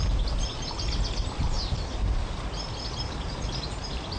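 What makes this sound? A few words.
birds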